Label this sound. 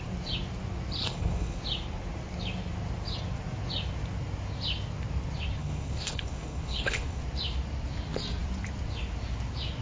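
bird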